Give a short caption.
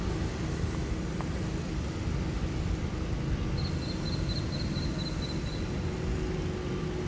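Steady low outdoor rumble, with a small bird chirping in quick runs of short high notes several times.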